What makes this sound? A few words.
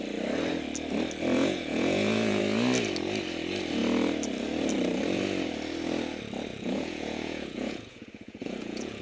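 motorcycle engine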